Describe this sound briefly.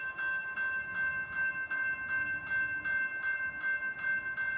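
Railroad crossing warning bell ringing in rapid, even strokes, the signal that the crossing is active for an approaching train.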